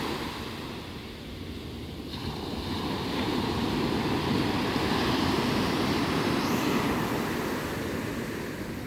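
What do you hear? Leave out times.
Sea surf: low waves breaking and washing up the sand, the rush of water swelling and easing in long surges.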